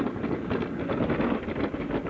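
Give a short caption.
Summer toboggan sled running fast down a stainless steel trough track: a steady rumbling rattle of the sled on the metal channel, thick with small clicks.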